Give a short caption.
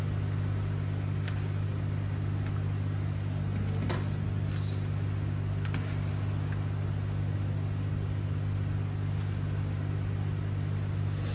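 Steady low machine hum with a few scattered clicks.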